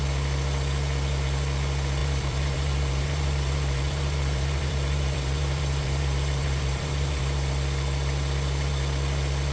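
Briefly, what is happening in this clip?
Mini excavator engine idling steadily, with its newly fitted 100-amp one-wire alternator belt-driven on the front, during a test run of the new charging setup.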